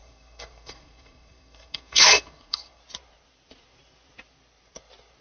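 Paper being handled on a table: faint rustles and light taps, with one brief louder rustle of paper a little under two and a half seconds in.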